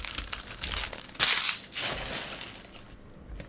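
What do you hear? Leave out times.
Trading-card packaging being handled and torn open.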